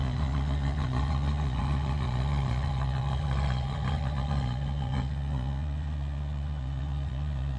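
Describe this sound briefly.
Komatsu D20A crawler bulldozer's diesel engine running steadily as the dozer pushes soil, its sound a strong, even low drone.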